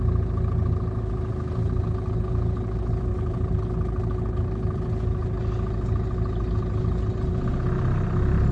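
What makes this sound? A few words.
outboard motor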